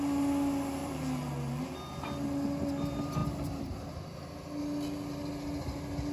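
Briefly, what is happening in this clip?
Liebherr PR 746 crawler dozer working: its engine and hydrostatic drive run steadily, with the pitch dipping briefly several times under load. Clanking and knocking run through it.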